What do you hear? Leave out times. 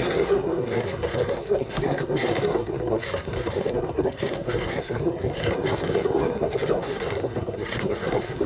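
Bicycle-mounted camera picking up the ride: a steady rumble with continual rattling from the bike and camera mount rolling over packed dirt, and wind buffeting the microphone.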